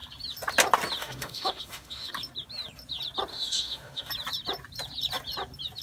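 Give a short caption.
Chickens clucking over a steady high chatter of small birds chirping rapidly, with scattered sharp taps and knocks.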